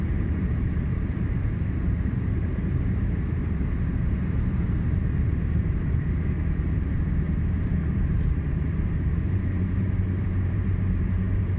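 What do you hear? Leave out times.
Car driving along a highway, heard from inside the cabin: a steady low rumble of road and vehicle noise.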